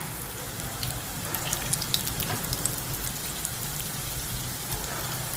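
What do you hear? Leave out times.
Urad dal vadas deep-frying in hot oil in a steel kadai.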